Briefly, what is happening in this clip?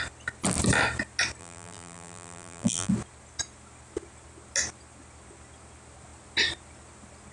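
Mouth and throat noises of a person eating and sipping through a straw.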